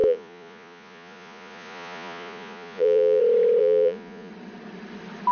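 Telephone line tones: a steady ringback tone sounds twice, about three seconds apart, with a rising hiss between. Near the end come three short beeps, each higher than the last: the special information tone that signals a call cannot be completed.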